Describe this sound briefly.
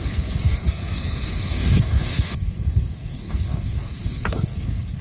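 Noodles being cooked in short clips cut together: they are handled in a pot of water and stir-fried in a wok over a wood fire.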